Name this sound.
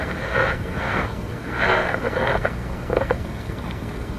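fishing reel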